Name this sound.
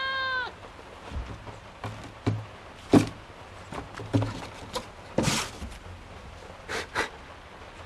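cat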